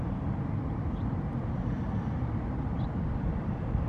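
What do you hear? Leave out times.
Steady low outdoor rumble with a faint steady hum underneath and a few brief, faint high chirps scattered through.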